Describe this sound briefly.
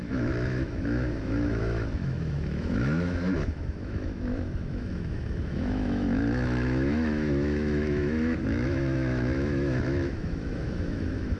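Racing quad's engine heard from on board, revving up and dropping back again and again as the rider accelerates, shifts and brakes around a motocross track, with clattering from the machine over the rough dirt.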